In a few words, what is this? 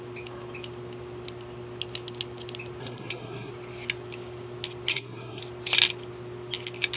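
gun parts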